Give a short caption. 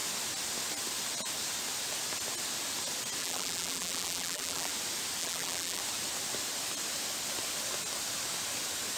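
Heavy downpour with floodwater running over a paved path, heard as a steady, dense hiss of rain and rushing water.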